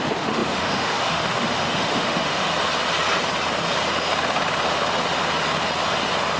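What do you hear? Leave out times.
Super Puma helicopter running on the ground with its main rotor turning: a steady, even turbine and rotor noise.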